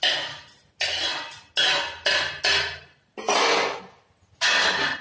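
Whole spice seeds tipped off a plate into a stainless-steel mixer-grinder jar in a series of sudden rattling pours against the steel, mixed with the clatter of kitchen utensils being handled, about seven separate sharp bursts that each die away within half a second.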